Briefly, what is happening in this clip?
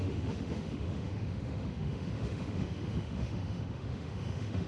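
Freight train boxcars rolling past.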